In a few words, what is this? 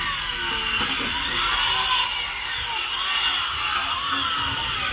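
circular saw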